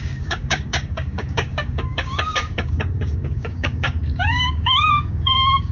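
A run of sharp, irregular clicks, then a few short rising squeaky calls, three of them in quick succession near the end, from a baby monkey.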